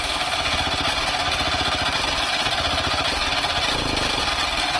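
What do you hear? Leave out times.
Trabant's air-cooled two-stroke twin engine running steadily, on its first run after more than 30 years laid up.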